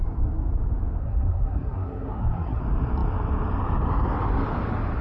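Road traffic: a car passing along the street, its noise swelling to loudest about three and a half to four and a half seconds in and then fading, over a steady low rumble.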